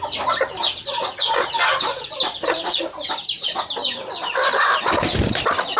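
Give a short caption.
Backyard chickens clucking.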